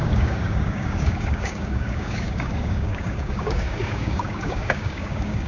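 Wind buffeting the microphone in a low steady rumble, with choppy water lapping against a small sailboat's hull and a few light clicks and splashes, one sharper a little after four and a half seconds in.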